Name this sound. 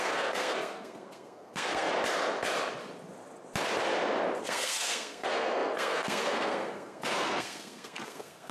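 firecrackers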